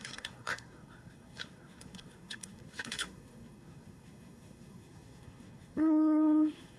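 Small clicks and taps of makeup tools and containers being handled, with a louder rattle of clicks about three seconds in. About six seconds in comes a short steady closed-mouth hum, held for under a second, the loudest sound.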